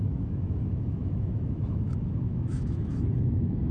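Steady low rumble of an Airbus A350's cabin noise: engines and airflow heard from inside the aircraft, with a few faint clicks about two to three seconds in.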